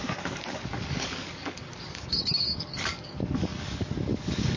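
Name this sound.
plastic bag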